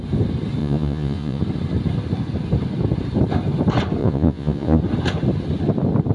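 Kobelco hydraulic excavator's diesel engine running steadily under load as it digs into an earth quarry wall, with a few short sharp scraping noises about halfway through and near the end.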